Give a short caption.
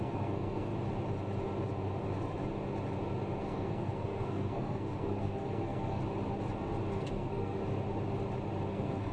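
Tractor engine running steadily under load while pulling a ripper through the field, a constant loud drone with no change in speed.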